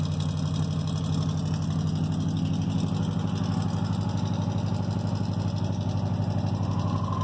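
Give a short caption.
1978 GMC Suburban's engine being cold-started without a choke in freezing cold.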